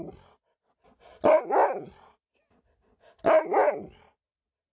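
Alaskan malamute 'talking' in short two-syllable vocal calls that bend in pitch: one tails off at the start and two more follow about two seconds apart.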